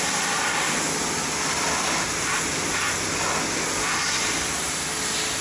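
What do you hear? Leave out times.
Pressure washer running, its water jet hissing against a fish's skin and the board beneath to blast off scales and slime, over a steady machine hum.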